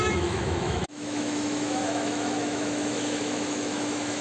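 Low rumble for about a second, then an abrupt change to a steady machine drone with one held, even tone over a hiss.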